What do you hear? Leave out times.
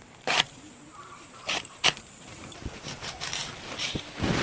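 Crisp cuts of a boti, the fixed curved Bengali blade, slicing through a thick water taro (pani kochu) stem. There are about five short, sharp cuts.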